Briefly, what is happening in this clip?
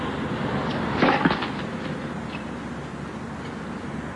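Steady murmur of an arena crowd between points in a televised tennis match.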